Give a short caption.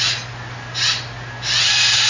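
Lego Mindstorms NXT servo motors whirring in short stop-start bursts as the small robot drives, their pitch wavering up and down with each burst.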